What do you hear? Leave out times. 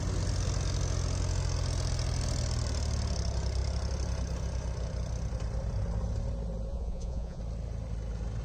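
HMT 3522 tractor's diesel engine running under load as it pulls a fully loaded trolley.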